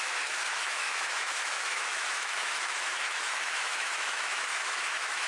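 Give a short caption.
Large audience applauding, a steady, loud clapping.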